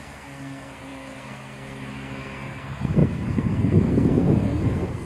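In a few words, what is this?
wind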